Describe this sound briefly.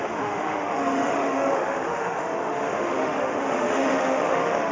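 A field of late-model stock cars racing around an oval, their engines running hard in a loud steady drone that swells as cars pass close by.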